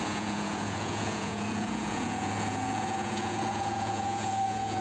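Concrete mixer truck driving past on a road, its diesel engine running under steady road and traffic noise. A high steady whine joins about halfway through and drops in pitch at the end.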